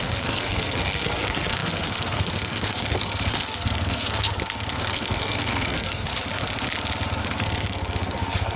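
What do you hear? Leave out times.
Off-road motorcycle engine running at low, steady revs while riding a dirt trail.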